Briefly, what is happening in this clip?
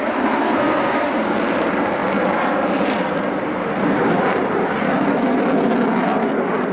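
Loud, continuous jet noise from an F-16 fighter's Pratt & Whitney F100 turbofan as the jet flies its display overhead, with the pitch of the noise sliding as it passes.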